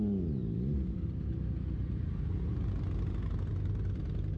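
Motorcycle engines running at low speed, with one engine's throttle blipped near the start: the pitch rises and falls, then briefly rises and falls again within about a second. A steady low engine sound follows.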